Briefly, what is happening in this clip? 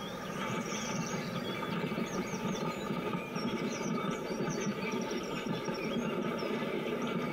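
Added real-railway sound: a train running on the line, its wheels clattering over rail joints over a steady rumble.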